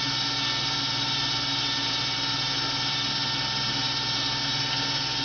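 Electric linear actuator's motor and gearbox running steadily on a 9-volt battery as it drives through its stroke, a constant hum with several steady tones.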